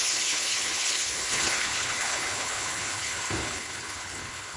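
Wet, freshly washed raw chicken pieces sizzling in a hot, dry metal pot, cooking in their own water with no oil. It is a steady hiss that slowly fades, with a couple of faint knocks.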